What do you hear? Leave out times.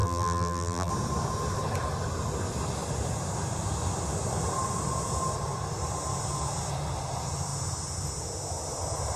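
Twin turbofan engines of a Boeing 737 running at high power as the jet rolls along the runway: a heavy rumble with a thin high whine, slowly fading as the aircraft moves away.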